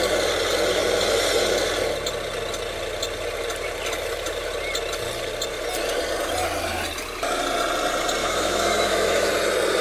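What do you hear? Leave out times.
Tamiya RC dump truck driving, its electric drive giving a whine that rises and falls with the throttle over a steady low truck-engine sound that steps up and down in pitch.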